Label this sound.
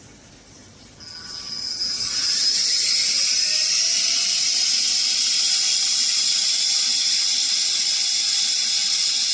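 vacuum pump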